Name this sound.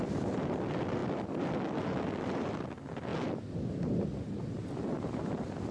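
birds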